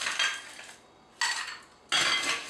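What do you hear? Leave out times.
Ice cubes scooped by hand from a bowl and dropped into a glass of cocktail mix, clattering and clinking in about four bursts.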